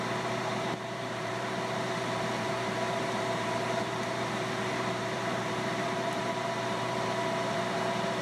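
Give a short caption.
Blower fan's motor running steadily with a constant hum over a rush of air.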